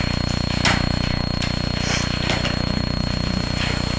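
Steady low machine hum with a faint high-pitched whine, and a couple of faint clicks about one and two and a half seconds in.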